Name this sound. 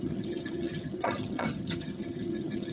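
fork and bowl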